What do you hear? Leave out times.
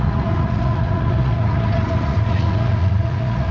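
Diesel locomotives at the head of a long CSX freight train running onto a steel truss railroad bridge: a steady low engine drone with several steady higher tones above it.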